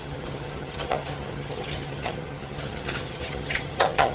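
Clear plastic wrap crinkling and rustling as it is pulled and pressed over a headlight lens, in scattered short crackles, the loudest about four seconds in.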